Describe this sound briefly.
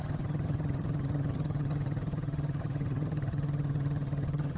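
Kawasaki Estrella's single-cylinder engine running as the bike rides along, heard from the saddle.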